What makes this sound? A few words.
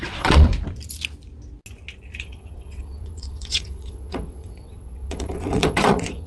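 door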